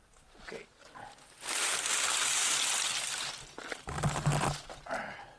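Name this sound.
rustling brush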